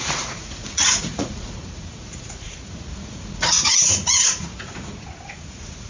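A least weasel scrabbling and scurrying, heard as short scratchy rustles: one about half a second in and a louder cluster around the middle.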